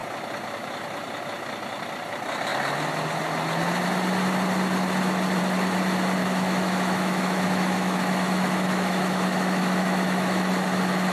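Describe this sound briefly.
2004 Peterbilt 387 semi truck's diesel engine running while parked.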